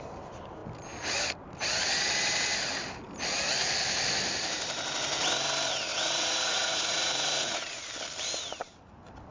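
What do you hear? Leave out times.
Cordless drill boring a 3/4-inch hole through a sailboat's deck, running in spurts with its motor pitch rising and falling under load.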